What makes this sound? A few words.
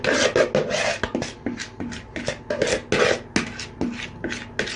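utensil scraping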